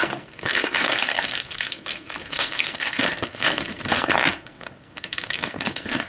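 Foil wrapper of a Topps Match Attax trading-card booster pack crinkling as it is taken from the box and torn open: a dense run of crackling for about four seconds, then a few sparser crinkles.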